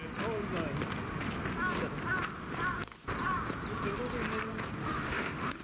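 People's voices talking and calling out, with a brief drop-out in the sound just past halfway.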